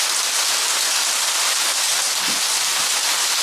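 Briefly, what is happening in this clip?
Rain falling onto wet concrete ground and puddles: a steady hiss of splashing drops.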